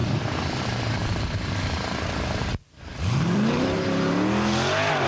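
Formula off-road competition buggy engine running steadily, then revving up with a rising, wavering pitch after a brief dropout in the recording a little past halfway.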